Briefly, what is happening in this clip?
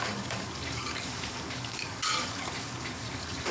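Steady frying sizzle over a low hum, broken by about a dozen sharp clicks and knocks of utensils, pan and ceramic platter as fried chicken pieces are lifted out and set down.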